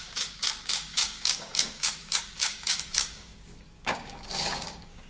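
Wooden ratchet pawl of a UGears wooden tram model clicking evenly, about four clicks a second, as the tram's mechanism is wound by hand. The clicking stops about three seconds in, followed by two light knocks of the wooden model being handled.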